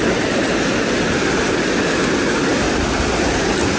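Mountain-fed river rushing steadily, a continuous even noise.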